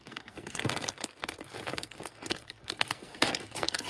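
Plastic poly mailer bag crinkling and crackling irregularly as it is handled and shifted.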